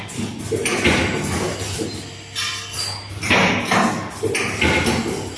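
Automated spin column assembly machine running, its mechanisms clacking and knocking irregularly several times a second over a steady low hum.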